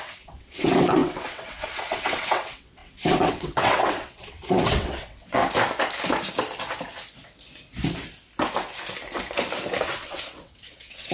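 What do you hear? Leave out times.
Cardboard box and crumpled packing paper rustling and scraping in irregular bursts as items are lifted out of a parcel.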